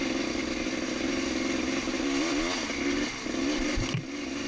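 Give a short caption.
Honda dirt bike engine pulling up a rough trail, its revs rising and falling constantly with the throttle.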